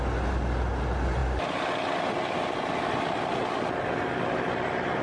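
A river boat's engine running steadily under way, over a constant rush of noise. The sound changes abruptly about one and a half seconds in, the low hum giving way to a brighter, more even drone.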